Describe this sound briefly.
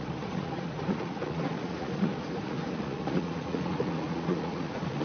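Heavy rain on a Suzuki Jimny's roof and windscreen, heard from inside the cabin, over the steady running of its engine and water swishing under the wheels as it wades through a flooded road.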